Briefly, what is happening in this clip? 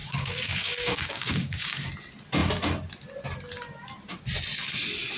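Stiff brown pattern paper rustling and crinkling under the hands, in several spells, with scattered light clicks and taps as a clear plastic ruler is moved and laid on it.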